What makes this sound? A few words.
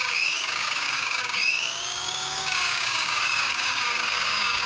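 circular saw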